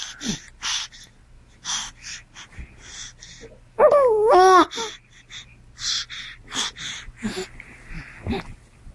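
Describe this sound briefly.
Baby babbling in high, wavering vocal sounds.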